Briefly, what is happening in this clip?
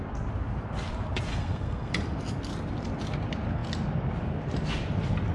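Hand tools and loose metal parts clinking and knocking during wheel-bearing removal: scattered sharp clicks.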